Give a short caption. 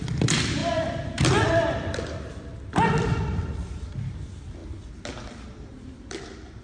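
Naginata sparring.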